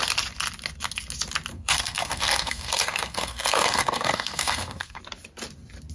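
Foil Pokémon TCG booster pack wrapper crinkling and being torn open by hand, with the loudest rip about three and a half seconds in.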